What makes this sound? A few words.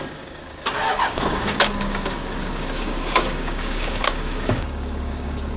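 car engine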